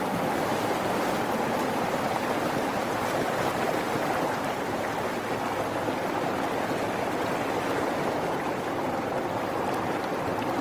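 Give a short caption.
River water rushing over rocks and rapids, a steady, even rush.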